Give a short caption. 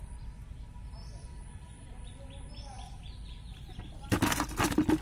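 A freshly caught fish flapping and splashing in a plastic basin of water.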